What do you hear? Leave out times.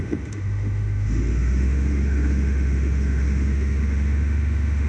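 Heavy diesel engine of earthmoving machinery running steadily at an even pitch, with two brief dips in level.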